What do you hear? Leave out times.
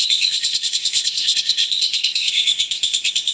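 Lovebird ngekek.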